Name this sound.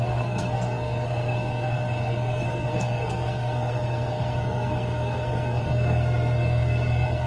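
electrical equipment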